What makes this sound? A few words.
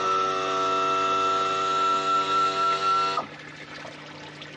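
outboard motor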